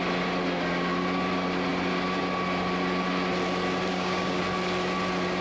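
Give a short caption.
John Deere tractor engine running under load as it pulls a hay mower through thick, heavy hay.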